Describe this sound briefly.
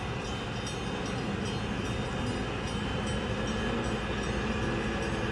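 Tugboat's diesel engines drone steadily as it pushes a grain barge.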